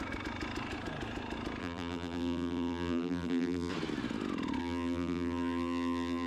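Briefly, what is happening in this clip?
Dirt bike engine revving unevenly.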